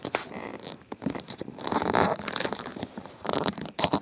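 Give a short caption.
Clear plastic shrink-wrap being picked at and torn off a cardboard box by hand, crinkling and tearing in short, irregular bursts.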